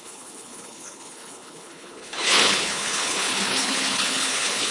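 Corded electric drill boring into a wall, the motor running steadily with the bit grinding. About two and a half seconds in it gets suddenly louder, with a steady motor hum under the grinding.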